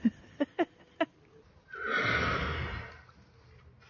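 A horse blowing a long breath out through its nostrils, about a second long, near the middle. Before it come four short sharp sounds in the first second or so.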